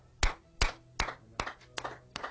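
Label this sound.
hand claps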